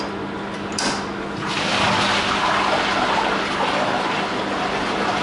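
Water rushing steadily through the brew kit's pipework at the boil kettle, swelling louder about one and a half seconds in, with a steady hum underneath and a sharp click a little over half a second in.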